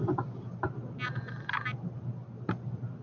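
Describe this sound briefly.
Kittens mewing repeatedly in short, high-pitched calls, over a steady low hum.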